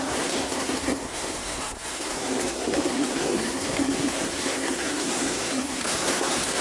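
Steady rain falling, a dense hiss flecked with many small drop hits; it fades out abruptly near the end.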